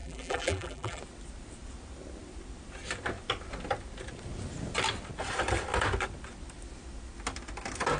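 Scattered plastic clicks and knocks of a VCR's main circuit board and plastic chassis parts being handled and swung open, with a louder cluster about five to six seconds in and another sharp click just after eight seconds.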